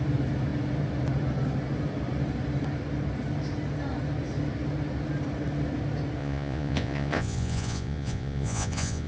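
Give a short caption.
Steady hum of café equipment.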